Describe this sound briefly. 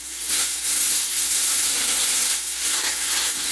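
Kitchen food-prep handling noise.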